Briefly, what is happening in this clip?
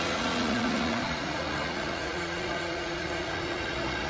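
Large gantry CNC router carving a block of foam: the spindle and cutter run steadily with a whirring hum.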